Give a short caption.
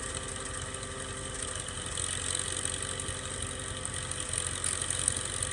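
Engine of a working machine running steadily.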